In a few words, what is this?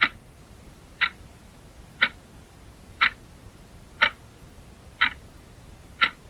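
clock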